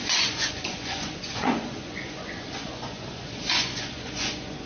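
Handling noise from a blue lay-flat hose being fitted by hand onto the outlet of a small engine-driven pump: three short knocks and rustles, about a third of a second in, near the middle and again about two seconds later.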